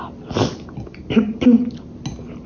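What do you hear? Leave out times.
Close-up mouth sounds of someone eating instant ramyun noodles.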